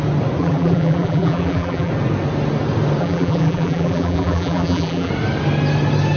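Steady, loud industrial drone of a bell annealing furnace plant, with a strong low hum. About five seconds in, a rising whine joins: several tones climb together and then hold steady.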